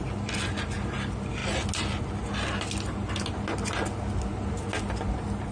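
Handling noise from a refrigeration controller's circuit board being fitted into its plastic housing: a few scattered plastic clicks and light knocks, the sharpest about five seconds in, over a steady low hum.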